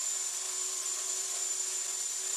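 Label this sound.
table saw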